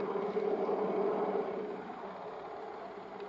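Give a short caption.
WAP-7 electric locomotive approaching at speed with a steady hum.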